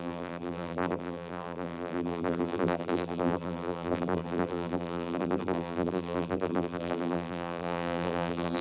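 Road and wind noise in the cabin of a moving car at highway speed, with irregular gusts of wind buffeting the microphone.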